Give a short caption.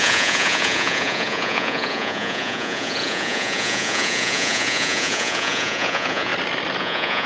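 A toy remote-control Corvette Z06 (New Bright) driving on asphalt: its small electric motor and gears run hard, rising and falling in pitch as it speeds up and slows down.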